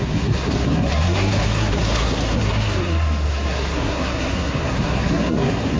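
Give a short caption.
Propane-fuelled Clark forklift engine running as the truck drives.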